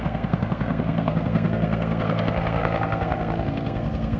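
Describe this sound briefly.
Firefighting helicopter's rotor and turbine beating steadily.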